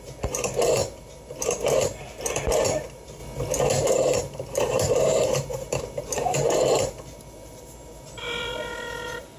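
Rotary telephone dial being wound and released several times in a row, each return spinning back with a rattle of clicks, as a number is dialled. Near the end a steady tone of several pitches sounds for about a second.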